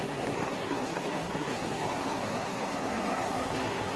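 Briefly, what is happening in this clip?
Diesel engine and road noise of a loaded semi-truck, heard from inside the cab as it drives off and turns onto a highway.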